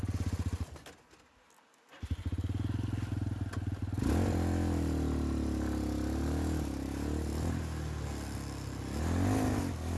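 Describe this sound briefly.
250cc Jinling ATV engine running under changing throttle, its pitch rising and falling.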